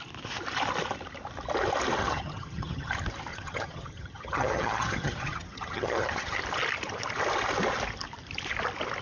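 Water splashing and sloshing in a series of uneven surges, each lasting about a second.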